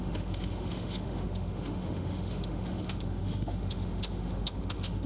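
Steady low hum of a car running while parked, heard inside the cabin, with scattered small clicks and smacks of chewing and handling fried chicken.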